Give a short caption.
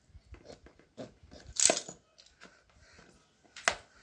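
A phone's retail packaging being torn open and its plastic wrap crinkled, in irregular rustling bursts.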